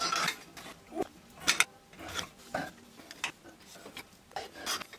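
Irregular metal clinks, knocks and short scrapes of wrenches and pipe tools working on threaded pipe fittings.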